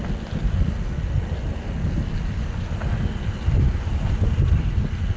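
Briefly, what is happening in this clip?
Wind buffeting the microphone during a mountain bike ride, with an uneven low rumble and a few small knocks from the bike running over rough trail.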